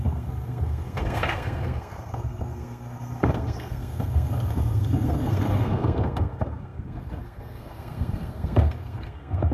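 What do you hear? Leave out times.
Rear-loading recycling truck's diesel engine running.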